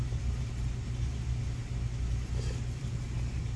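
Steady low hum of running shop machinery, with a faint click nearly two and a half seconds in.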